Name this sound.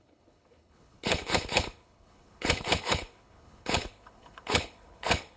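airsoft gun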